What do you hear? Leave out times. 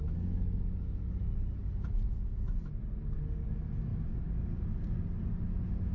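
Nissan 350Z's 3.5-litre V6 pulling at low speed under light throttle, heard from inside the cabin, with the induction noise of a 3D-printed open intake.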